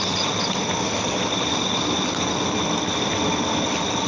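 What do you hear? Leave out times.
Steady, high-pitched chirring of crickets and other night insects over an even low background hiss.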